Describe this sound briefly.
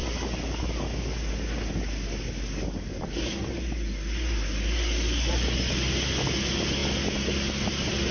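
Wind buffeting the microphone in the open cargo bed of a moving mini truck, over the truck's steady engine running.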